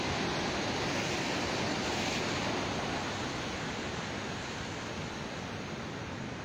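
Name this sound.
rain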